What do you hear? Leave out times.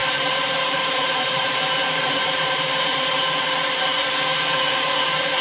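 Metal lathe running steadily, its spinning chuck and drive giving a whine of several held tones.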